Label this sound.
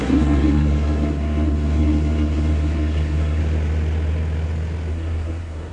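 bus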